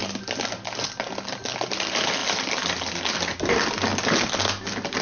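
Clear plastic packaging bag crinkling and crackling as it is opened and the Play-Doh tools and molds are pulled out of it, loudest about two-thirds of the way through.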